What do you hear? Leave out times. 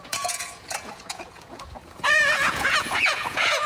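Chickens clucking.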